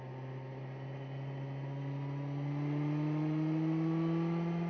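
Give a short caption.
BMW S1000XR inline-four motorcycle engine pulling in sixth gear.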